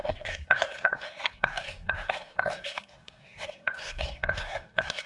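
Wooden pestle and spoon knocking against a clay mortar while green papaya salad is tossed and lightly bruised. It is a series of sharp knocks, two or three a second, each with a brief ringing tone from the mortar, with a short pause about three seconds in.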